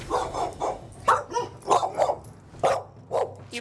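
Pit bull barking over and over, about two or three sharp barks a second, barking like crazy. This is the agitated barking she does when she is confined.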